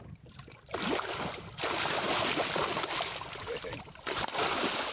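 A hooked catfish thrashing at the surface beside the boat, splashing water hard in three loud bursts: one about a second in, a longer one from about two seconds to four, and a shorter one near the end.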